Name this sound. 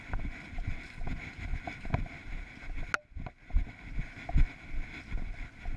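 footsteps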